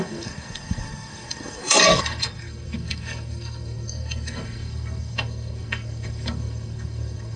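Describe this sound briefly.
Wrenches clinking and clicking against a brake-line fitting, with a few sharp metallic knocks as a brake-line retaining clip is hammered into place.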